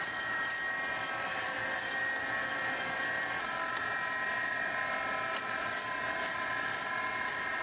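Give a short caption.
Gallmeyer & Livingston No. 25 hydraulic surface grinder running.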